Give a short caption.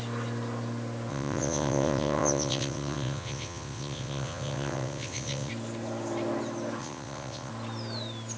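Small birds chirping with short, high calls over a steady low hum.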